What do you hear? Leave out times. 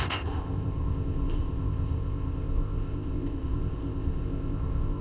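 Leitner 8-seat gondola lift cabin being carried slowly through the station: a steady mechanical hum and rumble.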